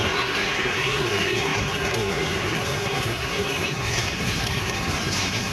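Passenger bus cabin noise while the bus is moving: loud, steady engine and road noise with a steady droning tone running through it.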